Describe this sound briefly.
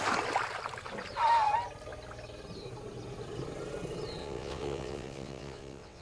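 African elephant calf drinking from a sand-filtered waterhole: water trickling and sloshing.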